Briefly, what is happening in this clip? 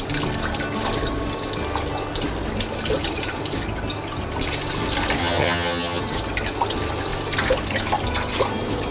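Water splashing and running at a kitchen sink as fresh parsley is swished and rinsed by hand, with many small irregular splashes and drips.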